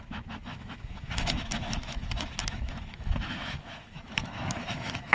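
Handling noise from a baitcasting fishing reel and tackle in a kayak: a run of short clicks and scrapes over a low rumble, with the loudest sharp click near the end.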